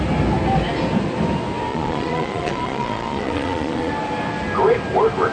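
Roller coaster train rolling past on its track, a steady rumble of wheels and cars. A few voices rise briefly near the end.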